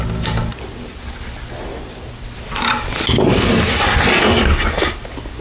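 A small hand screwdriver turning metal Festool Domino DF 500 knock-down connector fittings into a plywood panel: a few light clicks and scrapes, a pause, then a couple of seconds of rubbing and handling noise.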